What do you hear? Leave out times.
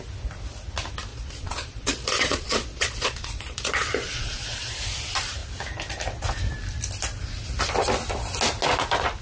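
Protective wrap being peeled and crinkled off a new iPad Pro tablet, in several bursts of crackling, crinkling and tearing, with light taps from the tablet being handled.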